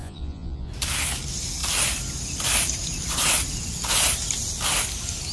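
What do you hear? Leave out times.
Sand and seeds being worked by hand in a tabletop sandbox field.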